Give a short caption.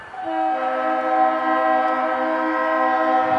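New England Central freight locomotive's multi-chime air horn sounding one long blast, a steady chord of several notes.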